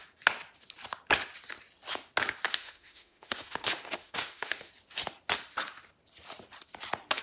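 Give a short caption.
A deck of tarot cards being shuffled by hand: a long run of quick soft clicks and slaps with short pauses.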